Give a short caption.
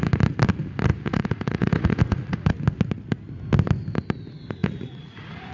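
Fireworks display: aerial shells bursting in rapid succession, a dense run of deep booms and crackling with hardly a gap.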